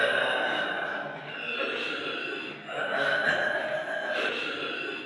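Zombies growling and rasping, hoarse breathy moans that swell in waves about every second and a half.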